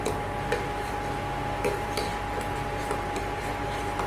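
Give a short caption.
Steel ladle stirring boiling dal in a stainless steel pot.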